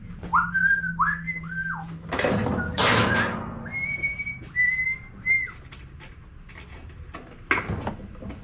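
Someone whistling: a few short notes that slide up and down, then a few higher held notes. A loud rushing burst of noise comes about two and a half seconds in, and scattered light clanks and clicks run through.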